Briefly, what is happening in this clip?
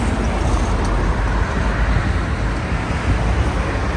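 Road traffic on a town street: cars passing with a low rumble of engines and tyres that swells and fades several times.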